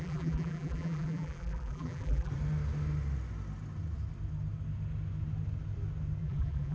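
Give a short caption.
BMW E30 drift car's engine idling, heard from inside the cabin: a steady low rumble.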